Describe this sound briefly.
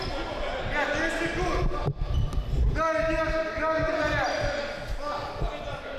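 Futsal ball being kicked and bouncing on a wooden indoor court.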